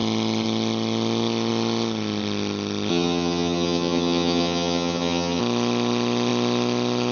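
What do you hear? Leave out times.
Portable fire pump's engine running flat out at high revs, pushing water through the attack hoses to the nozzles.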